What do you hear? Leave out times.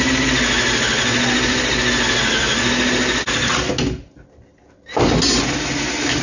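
Electric drill boring a hole through a wooden 4x4.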